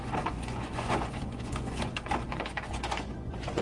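Paper envelopes and kit packaging rustling and crinkling as they are handled and sorted in a cardboard box, a quick run of crackles and small clicks with a brief lull near the end.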